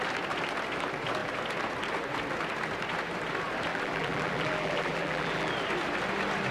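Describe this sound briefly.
Large concert audience applauding steadily, with scattered voices from the crowd.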